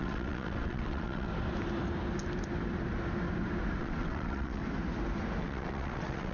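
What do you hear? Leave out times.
Steady low rumbling noise with a faint hum running through it, and a few light ticks.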